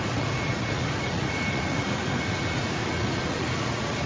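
Steady hum and hiss of refrigeration and live-fish tank machinery, with a faint constant high whine.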